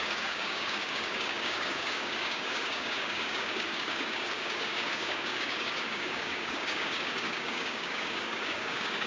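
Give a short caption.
Model trains running on the layout track: a steady dense rattle of small wheels clicking over rail joints and points.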